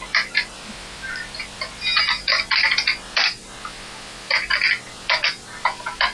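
Computer keyboard typing: three quick runs of key clicks with short pauses between, as a command line is keyed in.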